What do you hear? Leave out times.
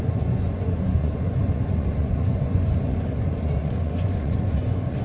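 Car engine and road noise heard inside the cabin while driving: a steady low rumble.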